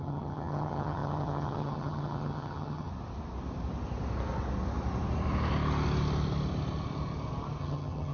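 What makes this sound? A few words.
motor vehicle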